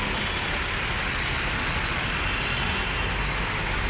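Steady road traffic noise: a constant hiss of passing vehicles over a low rumble.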